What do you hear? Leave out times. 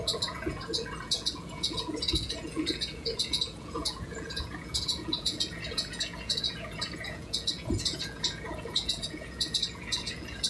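Farm tractor and its rattling machinery working across a dry field: a steady low rumble with fast, irregular clattering over it.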